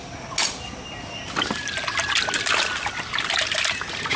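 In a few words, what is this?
water pouring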